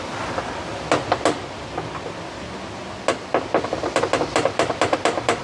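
Metal ring knocker rapped against a studded metal door: three quick knocks about a second in, one more a couple of seconds later, then a fast run of about a dozen raps, four or five a second.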